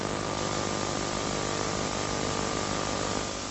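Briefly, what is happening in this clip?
Steady electrical mains hum with a layer of hiss.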